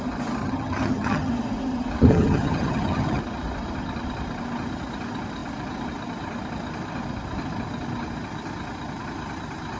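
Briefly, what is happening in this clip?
Sinotruk HOWO 371 hp 8x4 dump truck's diesel engine idling steadily while the tipper body lowers.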